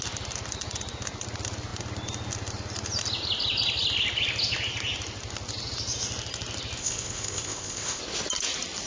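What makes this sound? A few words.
songbird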